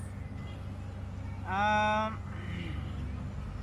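A person's voice holding one drawn-out wordless note for under a second, about two seconds in, over a steady low background hum.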